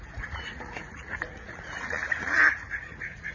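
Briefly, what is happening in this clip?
Ducks and geese calling on a pond.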